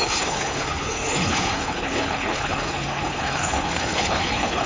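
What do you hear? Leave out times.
Ginove Rotopac side-loader garbage truck's diesel engine running as it drives along and pulls up to the curb, with sharp air-brake hisses a couple of times and some high brake squeal.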